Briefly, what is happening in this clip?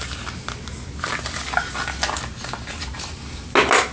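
Soft rustling and light clicking of a deck of oracle cards being handled while a card is drawn.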